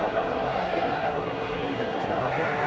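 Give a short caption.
A basketball bouncing repeatedly on an indoor court.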